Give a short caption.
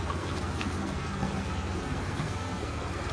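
River water flowing steadily.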